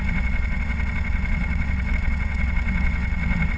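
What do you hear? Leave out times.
Motorcycle engine idling steadily.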